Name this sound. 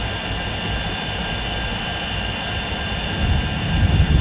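rumble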